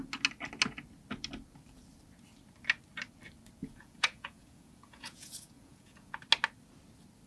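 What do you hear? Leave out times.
Handling sounds from reassembling a Sony TV-511E portable television: scattered small clicks, taps and brief scrapes of parts and a screwdriver against the chassis and circuit board.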